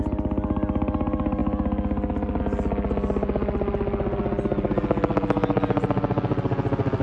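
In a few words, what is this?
engine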